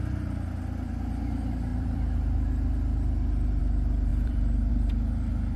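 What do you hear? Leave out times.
A 2006 Ford Freestyle's 3.0-litre V6 idling steadily just after a start.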